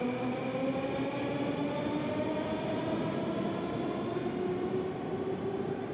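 Metro train's electric traction motors whining in several tones that rise steadily in pitch as the train accelerates away from the platform, over the rumble of the train.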